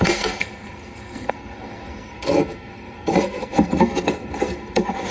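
Excess zip tie tails being snipped off, two sharp snips about five seconds apart, with rubbing and handling of the plastic ties and drum lid in between.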